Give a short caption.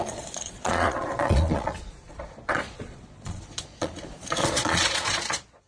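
Gloved hands unfolding a cloth bundle on a tabletop: rustling and small metal objects clinking and clattering against each other and the table.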